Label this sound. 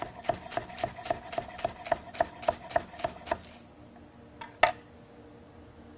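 knife chopping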